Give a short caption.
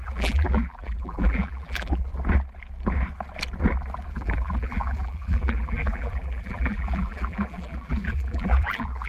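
Water rushing and splashing around a surfboard as it rides a wave, picked up by a microphone on the board: a constant deep rumble of water and wind buffeting, broken by many irregular sharp splashes.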